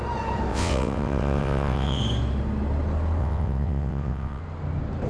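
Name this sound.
traffic, wind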